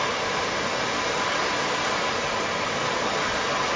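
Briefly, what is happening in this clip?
Hand-held gas soldering torch flame hissing steadily while heating copper pipe and a brass ball valve for soldering.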